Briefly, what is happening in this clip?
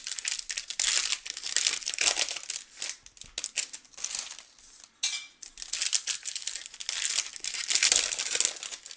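Trading-card pack wrappers and packaging crinkling and tearing as they are opened.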